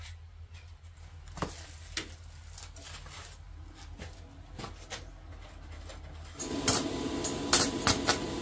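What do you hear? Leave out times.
Stick arc welding on a frame of iron bars.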